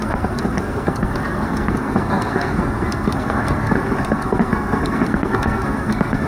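Quick, light footfalls of a man running on the spot, as a string of small irregular taps over a steady background hiss, with a few stronger knocks in the second half.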